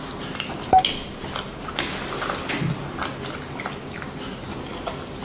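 Close-miked chewing of a soft pasticciotto leccese (shortcrust pastry with custard filling): quiet wet mouth sounds and small clicks, with one sharp click a little over half a second in.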